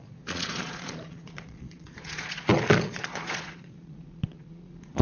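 Clear plastic bag crinkling as it is handled, in two bursts about a second long, followed by two light clicks near the end.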